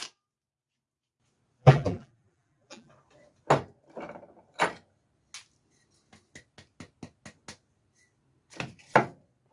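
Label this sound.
cordless drill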